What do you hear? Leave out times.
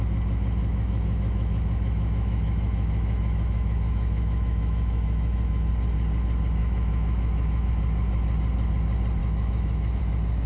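Diesel-electric locomotive R123 idling with a regular throb.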